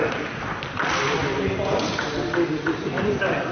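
Table tennis ball bouncing in a run of short, light clicks, one about a second in and several more spaced irregularly in the second half, over background voices.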